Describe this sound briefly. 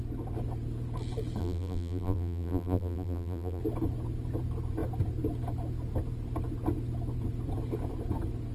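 Boat's outboard motor running steadily, with water slapping and small knocks against the hull.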